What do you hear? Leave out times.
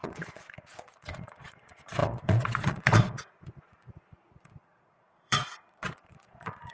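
Hands working wet chile marinade into a raw whole chicken in a disposable aluminium foil pan: irregular slaps, rubbing and knocks of the bird and pan being handled.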